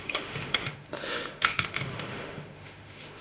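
A metal spoon stirring honey and carom seeds in a steel tumbler: faint, irregular scraping with light clinks of spoon against the steel, dying away in the last second or so.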